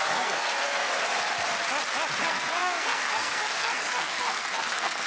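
Studio audience applauding and laughing, a steady wave of clapping that eases slightly near the end.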